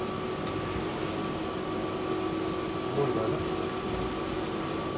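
Steady hum inside a tram car, with constant whining tones from its onboard equipment.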